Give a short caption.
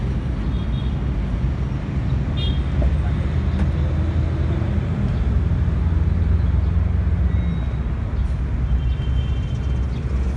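Hyundai Mighty 2018 truck's diesel engine idling steadily.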